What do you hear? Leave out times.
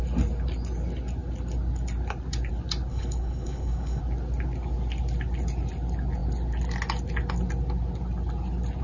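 Feral cats chewing and lapping wet cat food from plates, faint wet smacking and clicking with a couple of sharper clicks, over a steady low hum.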